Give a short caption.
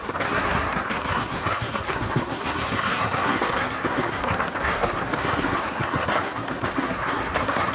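A moving Indian Railways passenger train heard from an open coach door: steady running noise of the coaches with rapid clicking and clattering of wheels over the rails throughout.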